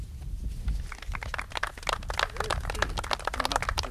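Small audience applauding, many quick irregular claps that thicken about a second in.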